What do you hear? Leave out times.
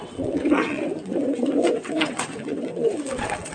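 A flock of domestic pigeons cooing together in a loft, many overlapping calls forming a dense, unbroken chorus, with a few brief sharp knocks among them.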